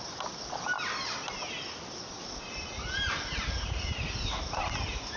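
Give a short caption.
Elk cows and calves calling.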